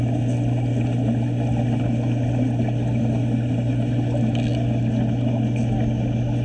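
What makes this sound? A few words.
welding arc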